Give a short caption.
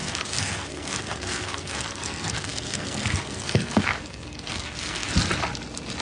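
A disposable plastic glove crinkling as wet noodles are tossed by hand in spicy sauce in a glass bowl, with small squishing and clicking noises.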